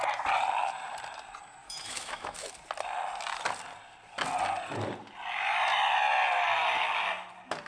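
A plastic toy Batmobile being handled, with clicks and rattles of its plastic parts, and three stretches of rushing noise: a short one near the start, a brief one midway and a longer one near the end.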